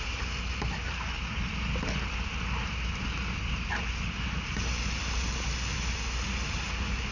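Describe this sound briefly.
Pork sizzling as it stir-fries on a cast-iron cauldron lid, a steady frying hiss, with a wooden spatula scraping and tapping the hot metal in occasional short clicks.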